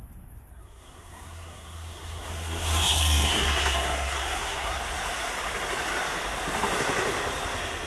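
Long Island Rail Road diesel-hauled train of bilevel coaches passing close at speed. A deep engine rumble swells to its loudest about three seconds in, over the steady rush and clatter of wheels on the rails. A high squeal falls in pitch as the rumble peaks, and everything dies away near the end.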